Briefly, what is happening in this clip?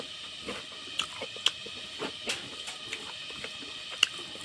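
Eating rice by hand from a steel plate: fingers squishing and mixing rice and curry, with chewing and scattered small clicks and taps, over a steady faint high hiss.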